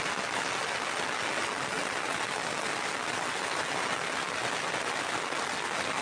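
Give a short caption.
Heavy rain falling steadily: a loud, even hiss that holds without a break.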